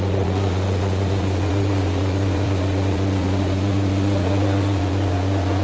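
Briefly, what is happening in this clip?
Propeller aircraft engine droning steadily inside a jump plane's cabin in flight, a strong low hum with a few steady higher tones over it.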